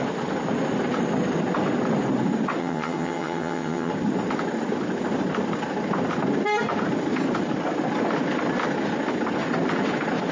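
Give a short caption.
Mahindra Bolero pickup driving over a rough dirt track: the engine running under a steady din of body and load-bed rattles and knocks.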